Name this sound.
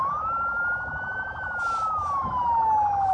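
siren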